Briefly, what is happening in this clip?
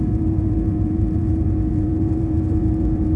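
Cabin noise inside a Boeing 737-900ER, whose CFM56-7B engines run at a steady setting. Under a constant low rumble sits a single steady hum, with fainter higher tones above it.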